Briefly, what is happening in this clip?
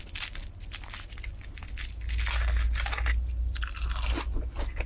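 Egg tarts being bitten and chewed close to a clip-on microphone: the flaky pastry crust crunching and crackling in many small crisp bites.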